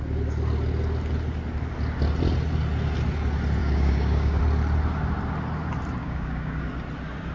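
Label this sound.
car exhaust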